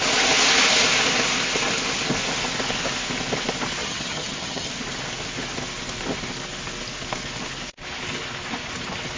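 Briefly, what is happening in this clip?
Chicken deep-frying in hot oil in a pan.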